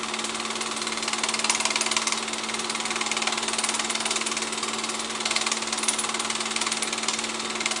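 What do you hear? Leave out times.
Home-movie film projector running: a steady motor hum over the fast, even clatter of the film-advance mechanism.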